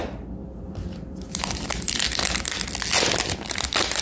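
Foil wrapper of a hockey card pack being torn open and crinkled by hand: a dense crackle that starts about one and a half seconds in and is loudest near the end.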